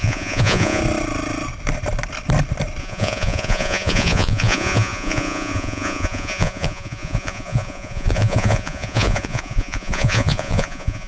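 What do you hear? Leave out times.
Dirt bike engine revving up and down over and over as it is ridden along a rough rocky trail. Sharp knocks and clatter from the bike over the bumps come through several times.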